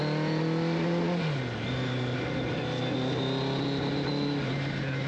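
1983 Kawasaki GPZ1100's inline-four engine running under way: the engine note climbs, drops sharply about a second in, then holds nearly steady and drops again near the end.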